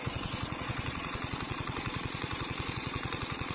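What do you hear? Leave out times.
Small single-cylinder diesel engine running steadily with a rapid, even beat as it drives an irrigation water pump, over the rush and splash of water gushing from the pump's discharge pipe.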